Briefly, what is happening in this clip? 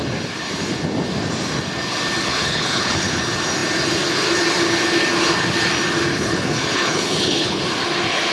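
Bombardier CRJ-200ER regional jet's two rear-mounted General Electric CF34 turbofans running at taxi power as it taxis and turns.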